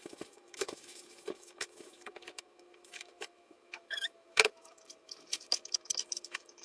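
Scattered light clicks, taps and rustles of things being handled on a work table, with a sharper click about four and a half seconds in.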